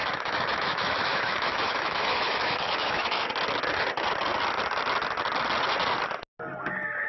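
A long string of firecrackers going off in a dense, continuous rapid crackle of sharp pops. It cuts off suddenly about six seconds in, followed by the ringing gong and cymbals of a lion dance.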